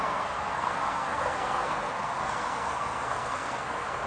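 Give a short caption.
Steady, even rushing noise of distant road traffic, holding constant throughout.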